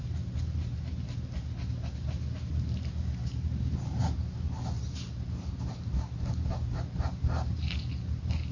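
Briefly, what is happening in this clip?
A metal spatula and a small brush scrape and dab black repair paste into the leather of a loafer's toe, faint scattered scratches over a low steady hum.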